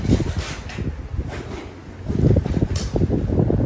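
Wind buffeting a phone microphone: a low, uneven rumble that eases off for a moment midway, with one sharp click about three seconds in.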